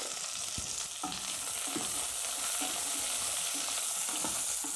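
Vegetables sizzling in sesame oil in a pressure cooker pot. Sliced radish is tipped in at the start, then a spatula stirs the mix, scraping and knocking against the pot while the sizzle goes on.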